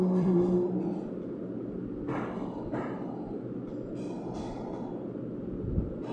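A man's sung note gliding down and trailing off in the first second. Then steady background noise with a few short, soft breaths.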